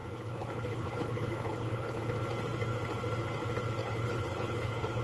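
Electric mixer running steadily, its beater working through soft butter biscuit dough for a final quick mix after the milk goes in. The motor's hum gets a little louder about half a second in.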